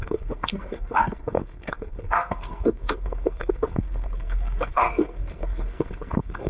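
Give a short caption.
Noodles being slurped from a bowl of broth.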